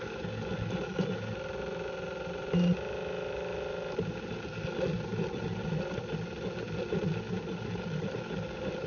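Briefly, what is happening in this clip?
M3D Micro 3D printer printing, its stepper motors whining and buzzing steadily as the print head moves.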